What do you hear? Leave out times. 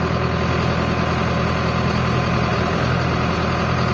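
John Deere tractor's diesel engine running steadily, heard from inside the closed cab.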